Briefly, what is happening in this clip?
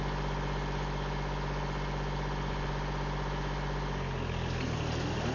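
Kubota L2501 compact tractor's three-cylinder diesel engine running.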